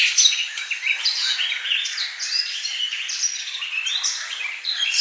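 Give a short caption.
Songbird chorus in spring woodland.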